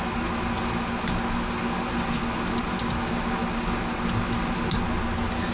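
A few light clicks of tweezers and fingers handling a small plastic scale model, over a steady background hum.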